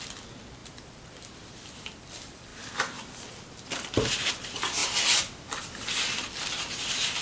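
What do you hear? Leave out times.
Paper hang tags rustling and sliding as they are handled and moved about.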